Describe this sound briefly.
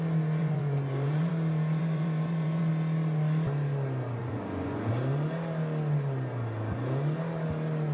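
Mercedes car engine revved hard while standing, heard from inside the cabin.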